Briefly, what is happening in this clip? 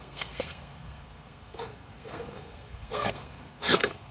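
Electric motor and gear drive of a Redcat Gen8 RC rock crawler whirring in about six short throttle bursts as it climbs rock. The pitch falls away as some bursts let off. A steady high-pitched hiss runs underneath throughout.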